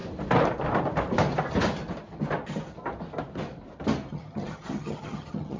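Cattle-handling noise in a corral chute: a dense, irregular run of knocks and clatters, like hooves and bodies jostling against the chute and its gates.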